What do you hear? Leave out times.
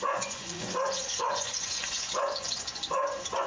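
A dog barking repeatedly in runs of short barks, over the high, steady sizzle of saba bananas frying in a wok of hot oil.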